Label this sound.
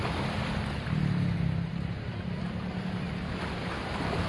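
waves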